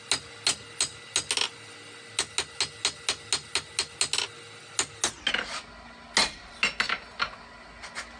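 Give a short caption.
Hand hammer forging hot leaf-spring steel on an anvil.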